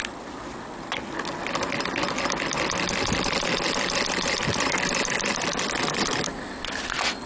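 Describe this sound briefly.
Antique James G. Weir hand-cranked sewing machine, c.1868, stitching fabric.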